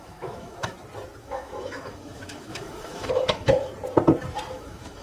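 Scattered small clicks and knocks of a Tronsmart T6 Pro Bluetooth speaker's plastic housing as a metal pry tool levers its end cap and outer shell apart. The loudest cluster of clicks comes about three and a half to four and a half seconds in.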